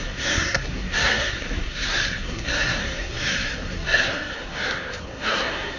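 A cyclist breathing hard in a steady rhythm, about three breaths every two seconds, over a low rumble of riding on the microphone.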